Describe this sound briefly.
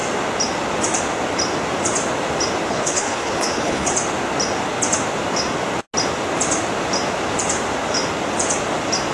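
Forest ambience: a steady even hiss.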